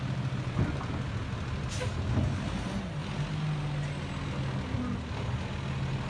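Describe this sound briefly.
Diesel garbage truck with a McNeilus side-loading automated arm running steadily while the arm's hydraulics lift and dump curbside carts.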